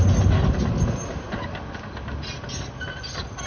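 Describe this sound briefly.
Caterpillar D6R XL bulldozer's diesel engine working under load, its pitch rising and falling, with a thin high squeal coming and going.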